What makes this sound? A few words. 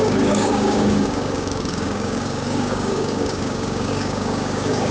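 small engine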